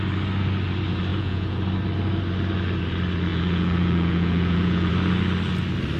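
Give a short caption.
Claas Jaguar 940 forage harvester running under load as it chops standing maize, a dense, steady machine noise.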